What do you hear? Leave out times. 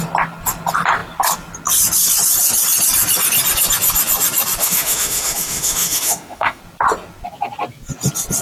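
Pencil graphite scratching across paper.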